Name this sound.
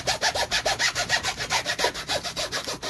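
hobby knife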